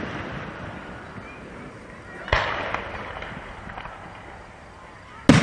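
Aerial fireworks shells bursting: two sharp bangs about three seconds apart, each trailing off in a rolling echo, with the echo of an earlier burst dying away at the start.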